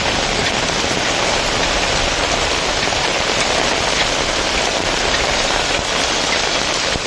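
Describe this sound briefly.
Steady rain falling on a wet street.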